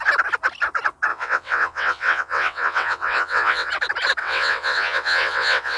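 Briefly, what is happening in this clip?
A flock of chukar partridges calling in a rapid, continuous cackling chorus.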